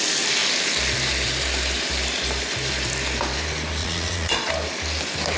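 Chicken frying in a pan with a creamy mixture just added, sizzling steadily as it is stirred. A utensil clicks sharply against the pan three times, the loudest about four seconds in.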